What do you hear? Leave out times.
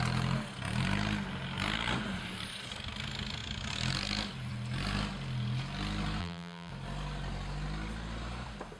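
Modified off-road 4x4's engine revving up and down repeatedly under load as it climbs a steep rutted dirt track, with several sharp louder surges.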